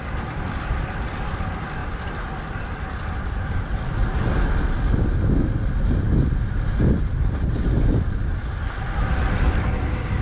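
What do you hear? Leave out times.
Street traffic, with cars passing, heard while riding a bicycle, and wind rushing over the action camera's microphone; a steady noise, heaviest at the bottom end, with no words.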